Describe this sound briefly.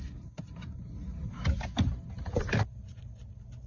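Irregular clicks, knocks and rattles of hand tools, screws and plastic trim panels being handled while a car's dashboard and steering-column covers are taken apart, with a few louder knocks among many small ones.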